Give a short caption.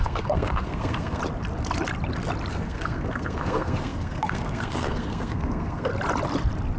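Water splashing and dripping irregularly around a small inflatable kayak, over a steady low rumble of wind on the microphone.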